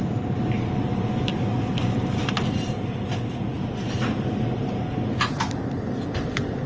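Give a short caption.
Steady low hum of a supermarket's refrigerated meat case and store machinery, with a faint held tone, broken by a few scattered clicks and crinkles as a plastic-wrapped tray of chicken is handled.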